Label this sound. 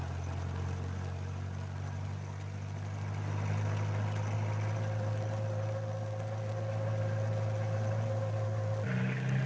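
engine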